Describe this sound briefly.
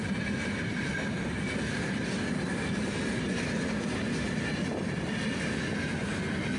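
Freight wagons rolling past at speed.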